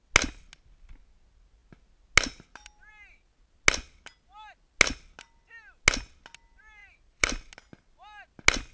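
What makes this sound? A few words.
rifle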